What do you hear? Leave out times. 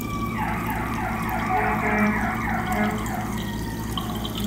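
Sparkling water poured from an aluminium can into a glass at an angle, faint. Over it a faint siren-like tone wavers.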